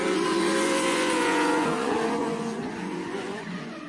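Drift cars' engines held at high revs while the tyres spin and squeal in a slide. The engine note holds steady for about two seconds, then rises and falls as the revs change.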